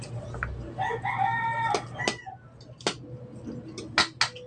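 A rooster crowing once, about a second in, a single call of about a second. Then come several sharp clicks, the loudest two close together near the end.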